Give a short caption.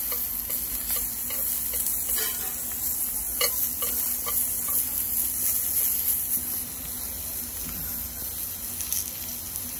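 Silkworm pupae and pork belly sizzling on a hot griddle plate, with steel chopsticks and a metal spoon tapping and scraping on the plate as the pupae are turned and scooped.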